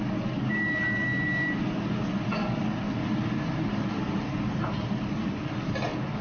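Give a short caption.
Steady low hum of a kitchen range with a gas burner lit under an empty ceramic frying pan.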